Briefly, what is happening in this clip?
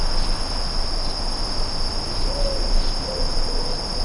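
Steady high-pitched chorus of night insects, unbroken throughout, over a low background rumble.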